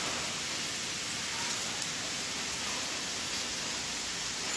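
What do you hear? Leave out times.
Steady hiss of running workshop machinery.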